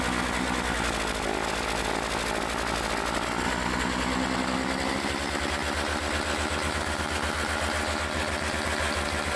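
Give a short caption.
Honda NS250F's two-stroke V-twin running with its air box off, breathing through the open carburettor bellmouths.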